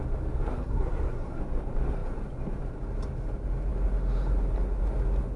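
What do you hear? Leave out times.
Off-road vehicle driving slowly over a rutted dirt trail: a steady low engine and tyre rumble with a few light knocks.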